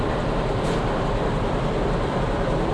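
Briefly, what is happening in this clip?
D9E-class diesel-electric locomotive's engine running at a steady, loud drone, with a few faint clicks.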